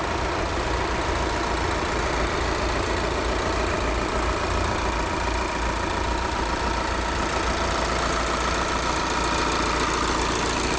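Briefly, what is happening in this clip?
The 2017 Volkswagen Caravelle T6's 2.0 TDI inline-four common-rail diesel idling steadily, with its diesel clatter.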